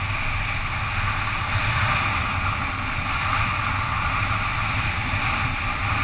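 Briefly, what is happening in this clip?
Steady rush of wind over a helmet-mounted GoPro's microphone during a fast bicycle descent.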